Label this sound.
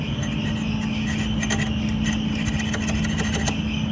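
wiring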